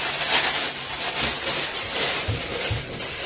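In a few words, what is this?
plastic bag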